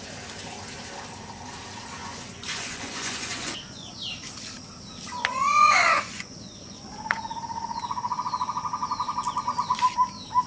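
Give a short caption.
Birds chirping and calling: a loud swooping call.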